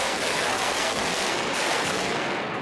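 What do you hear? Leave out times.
Staged gunfire with bullet-hit spark pyrotechnics.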